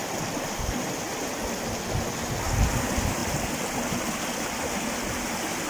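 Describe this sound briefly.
Small mountain river running steadily over a shallow bed between snowy logs: an even rushing of water.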